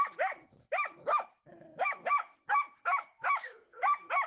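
Karelian Bear Dog barking at game in a trap, a rapid run of about a dozen sharp barks, often in pairs, with a couple of short pauses: the dog bays at the cornered animal as it is trained to do.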